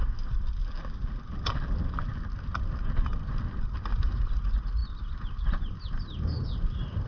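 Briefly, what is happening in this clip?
Road bike being ridden.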